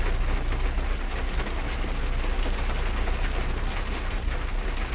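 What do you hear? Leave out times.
Heavy rain drumming on a car's roof and windscreen, heard from inside the cabin, over a steady low rumble.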